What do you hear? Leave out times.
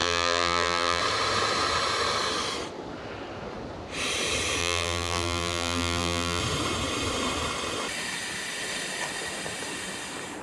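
Air rushing into a blue inflatable sleeping pad as it is blown up, a steady hiss in two long pushes with a short break between them.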